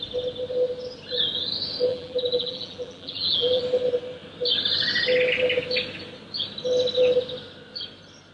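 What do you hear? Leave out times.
Dawn chorus of songbirds: overlapping chirps and trills, with a lower note repeating underneath.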